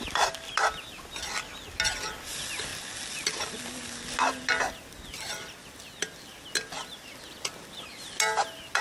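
Long steel ladle stirring and scraping greens in a black iron kadhai over a wood fire, with sharp metal clinks against the pan about eight times and the vegetables sizzling.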